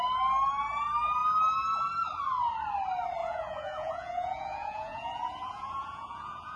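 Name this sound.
siren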